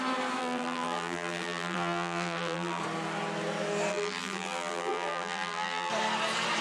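Several four-cylinder stock cars racing together on a short oval, their engines running hard in a steady blended drone, with pitches rising and falling as the cars lap.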